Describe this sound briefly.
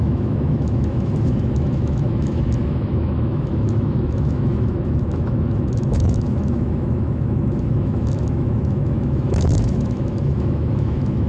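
Smart ForTwo 453 driving along, a steady low rumble of road and engine noise.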